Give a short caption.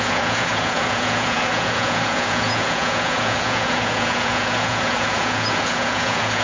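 Diesel logging truck running steadily under way, engine hum over heavy road and wind noise.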